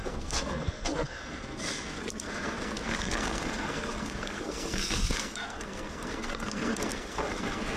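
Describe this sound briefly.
Mountain bike riding fast down a dirt singletrack: steady rolling noise of the tyres on the trail.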